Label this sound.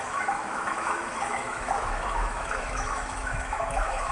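water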